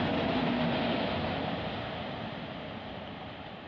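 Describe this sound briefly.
A freight train hauled by SNCF E436 electric locomotives rumbles past on the rails, its noise steadily fading as it draws away.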